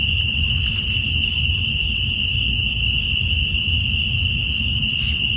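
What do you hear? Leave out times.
Night insects trilling in a steady, continuous high-pitched chorus.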